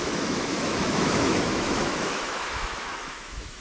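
Sea surf breaking and washing up the shore close by, a loud continuous rush of water that eases a little toward the end as the wash draws back, with some wind on the microphone.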